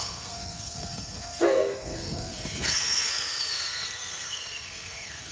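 Steam whistle of the C57 180 steam locomotive giving one short blast about one and a half seconds in, the loudest sound here, followed by a rush of steam hiss and a thin whine falling steadily in pitch over the last few seconds.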